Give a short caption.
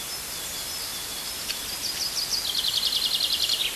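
Steady hiss with a songbird singing: scattered thin high notes.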